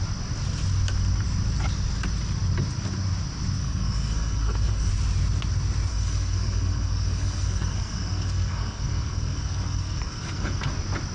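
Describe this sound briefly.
Outdoor ambience: a steady high insect drone over a low steady hum.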